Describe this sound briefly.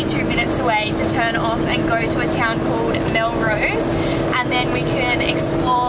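Toyota Coaster bus driving on the road, heard from inside the cabin: a steady engine and road drone with a steady hum, under a woman talking throughout.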